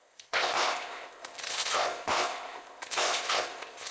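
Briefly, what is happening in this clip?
A 16-shot consumer fireworks cake, Exclusive Fireworks' Cosmic Asteroids Blitz, firing shot after shot.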